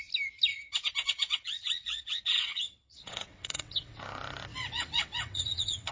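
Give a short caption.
Male Javan myna singing in full voice.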